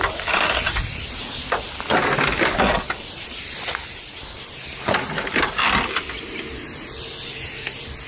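Weed-killer sprayer wand hissing in several uneven bursts as the spray is turned on and off over the weeds.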